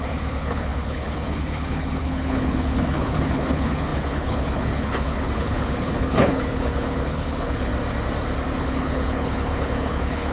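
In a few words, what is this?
truck engine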